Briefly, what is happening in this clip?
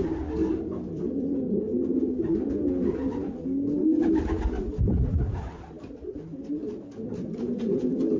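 Domestic pigeons cooing continuously.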